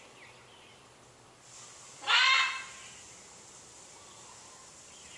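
A pet macaw gives one loud, harsh squawk, a 'kwaak', about halfway through, lasting about half a second.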